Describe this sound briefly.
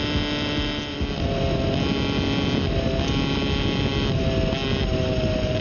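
Vintage McCulloch 100cc two-stroke kart engine running flat out, heard from on board.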